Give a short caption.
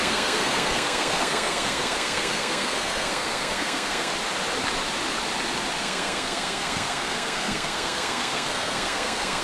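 Water of the Holchen waterfall rushing as a steady noise.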